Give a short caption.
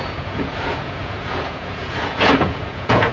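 Plastic rear cabinet of a CRT television knocking and clunking as it is handled and pulled off. There are several sharp knocks.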